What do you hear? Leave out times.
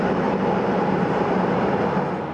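Twin jet engines of a Boeing 757-300 climbing away after takeoff.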